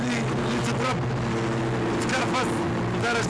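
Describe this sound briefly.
A man speaking Moroccan Arabic in an impassioned monologue, close to the microphone, over a steady low hum.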